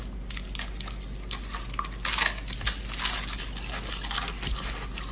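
A person chewing a dry, crumbly bud close to the microphone: dense crunching and crackling, loudest about two and a half seconds in.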